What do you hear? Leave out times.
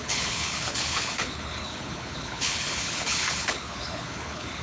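STEEN ST 828 poultry drumstick deboning machine running over a steady low hum.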